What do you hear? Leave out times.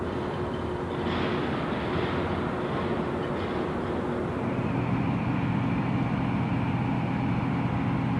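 A steady mechanical drone with a low hum running under it.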